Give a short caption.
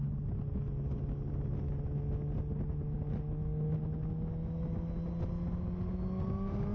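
Motorcycle engine running hard under a steady rush of wind noise.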